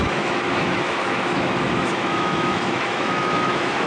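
Steady engine noise, an even rumble with no distinct knocks or strikes.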